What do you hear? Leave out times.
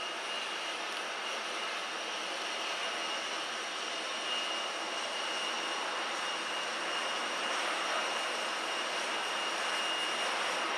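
Airbus A380's four Rolls-Royce Trent 900 turbofans on landing.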